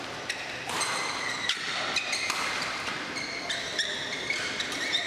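Badminton rally on an indoor court: several sharp racket strikes on the shuttlecock, a second or so apart, with sneakers squeaking on the court floor between them.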